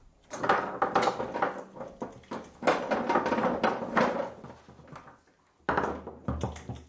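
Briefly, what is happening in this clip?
Foosball table in play: the ball and the steel rods clack and knock against the plastic figures, walls and rod bumpers in irregular sharp knocks.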